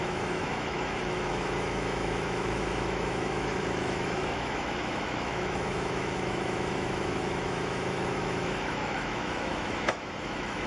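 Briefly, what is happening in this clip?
Engine running steadily under a constant outdoor wash of noise.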